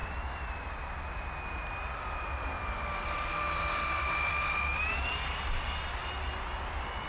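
Blade 120 SR micro RC helicopter in flight: a high motor-and-rotor whine that drops in pitch and grows louder about two and a half to four and a half seconds in as it comes close, then climbs again. A steady low rumble lies underneath.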